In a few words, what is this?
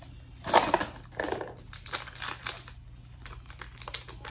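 plastic bag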